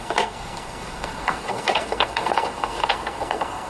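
Small clicks and knocks of a screwdriver and fingers on the hard plastic inside a Flymo Easilife 150 robot mower being taken apart. There are a couple of sharper knocks right at the start, then a run of light, irregular clicks.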